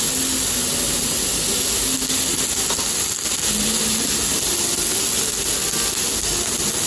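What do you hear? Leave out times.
Thinly sliced marinated beef sizzling steadily on a hot Korean barbecue grill plate as it is stirred with metal tongs, with a few sharp clicks of the tongs against the grill.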